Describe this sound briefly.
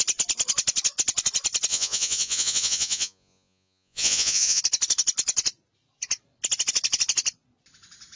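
Eurasian tree sparrow chattering.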